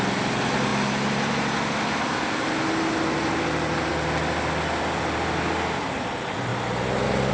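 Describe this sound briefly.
Heavy diesel trucks pulling away at low speed one after another, the engine note rising and falling through gear changes.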